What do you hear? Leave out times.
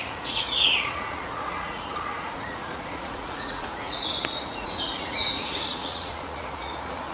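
Small songbirds chirping and singing in short phrases throughout, over a steady outdoor background hiss.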